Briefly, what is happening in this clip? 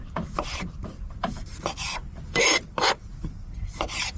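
Kitchen knife cutting cherry tomatoes on a chopping board: irregular light taps and scrapes.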